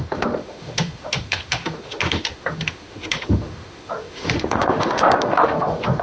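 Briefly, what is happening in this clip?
A fox and a cat play-fighting on a wooden box: paws scrabbling and bodies knocking against the boards in an uneven run of thumps and scuffles.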